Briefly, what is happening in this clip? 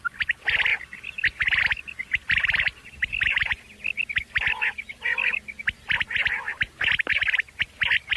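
Rain quail (batair) calls recorded for use as a hunting lure: sharp, high notes in short, loud runs, one after another with brief gaps.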